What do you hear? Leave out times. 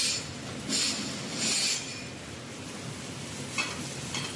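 Thin-sliced pork frying in vegetable oil in a frying pan: three short, loud sizzling hisses in quick succession.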